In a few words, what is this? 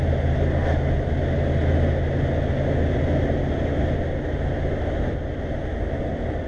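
truck engine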